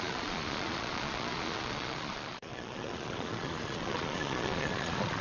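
Mountain stream rushing over rocks and small cascades, a steady water noise. It breaks off for an instant about halfway through and comes back a little quieter, then swells slightly.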